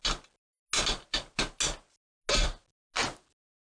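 A string of short, separate clicks and knocks from a black plastic project box being handled as its faceplate screws are taken out and set down. The loudest knock comes about two and a half seconds in, and the sounds stop about a second later.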